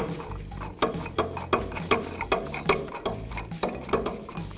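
The forcing screw of a C-frame ball joint press being turned down by hand, with a quick metallic ticking about three times a second. The press is being set up to push out the lower ball joint.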